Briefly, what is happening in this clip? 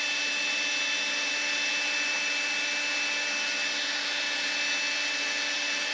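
Small handheld cordless vacuum cleaner running steadily, a motor whine whose tones shift slightly in pitch now and then as the nozzle is moved over the resin surface.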